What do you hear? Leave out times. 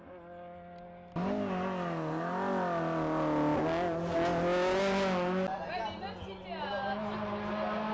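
Rally car engine revving hard at full throttle, its pitch climbing through each gear and dropping sharply at the shifts and lifts, over several passes.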